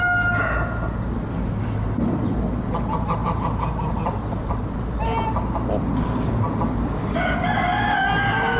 Via 1° Maggio, Bernate VA, Italia - Oche e un gallo presso un ruscello